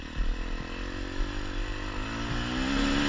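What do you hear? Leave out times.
Off-road dirt bike engine revving up and down over and over as the rider works the throttle on a steep dirt trail climb.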